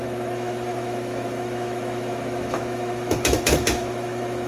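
A quick cluster of about four sharp clicks and rattles from hard door-trim parts being handled and fitted around the inside door handle of a car door panel, over a steady hum.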